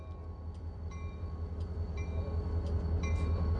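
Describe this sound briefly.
Union Pacific diesel locomotive moving slowly.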